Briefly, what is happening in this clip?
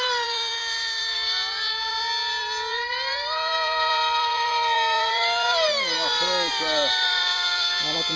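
Several F3D pylon-racing model airplanes running their small two-stroke glow engines flat out with a high, overlapping whine.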